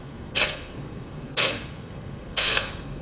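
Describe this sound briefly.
Wooden useless box (toggle-switch box) working by itself: a sharp click.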